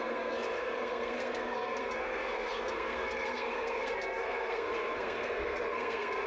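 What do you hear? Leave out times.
G-scale garden railway model trains running, a steady hum and whine of their electric motors and gearing with faint light clicking of wheels over the track.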